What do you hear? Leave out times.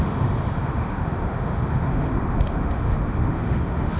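Steady low outdoor rumble.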